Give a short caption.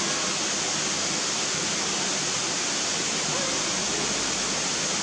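Steady rush of falling water, a loud even hiss with no breaks.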